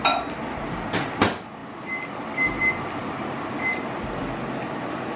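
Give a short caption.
Wooden spatula scraping and knocking against a non-stick frying pan while stirring eggs cooking on an electric stove, over a steady hiss and hum.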